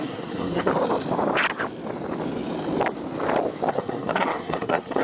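The small wheels of a cart under a cardboard box rolling fast over asphalt, a loud steady rumble, with wind buffeting the microphone.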